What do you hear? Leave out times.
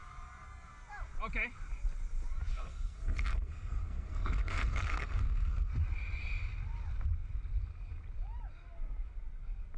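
A rider going down a giant inflatable water slide.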